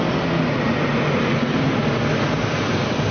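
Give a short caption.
The Rolls-Royce Trent 900 turbofans of an Emirates Airbus A380-842 on landing approach, passing low overhead. A steady jet roar carries a high whine.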